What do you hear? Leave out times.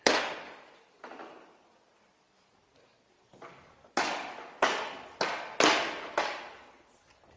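A long run of sharp knocks or claps, each ringing out in a large hall.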